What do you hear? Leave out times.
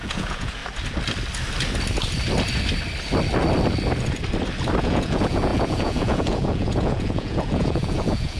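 Wind buffeting the microphone of a mountain bike rider riding fast down a rough dirt trail, over a steady low rumble from the tyres and frequent knocks and rattles of the bike over bumps.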